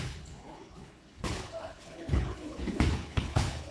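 Wrestlers' bodies landing on the padded wrestling mats: a run of heavy, deep thuds, the loudest about three seconds in, with voices in the background.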